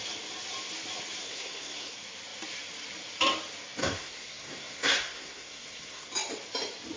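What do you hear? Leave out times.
Chili paste frying in hot oil in a wok, a steady sizzle, with a metal spatula scraping and knocking against the wok now and then.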